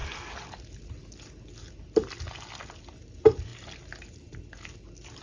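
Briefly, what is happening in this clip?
A spatula stirring cooked pasta through a thick, creamy sauce in a saucepan: soft wet squelching, with four short knocks of the spatula against the pan.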